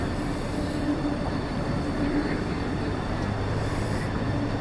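Berlin U-Bahn train running across an elevated bridge viaduct: a steady rumble with a constant low hum, a deeper hum joining about three seconds in.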